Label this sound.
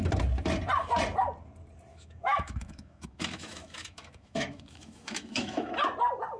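dog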